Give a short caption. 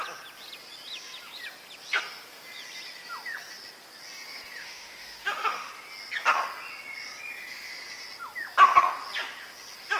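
A vervet monkey giving leopard alarm calls, mostly from one monkey, signalling that a leopard is near.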